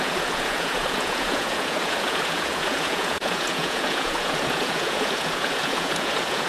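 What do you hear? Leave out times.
Shallow stream rushing over rocks: a steady, even rush of water.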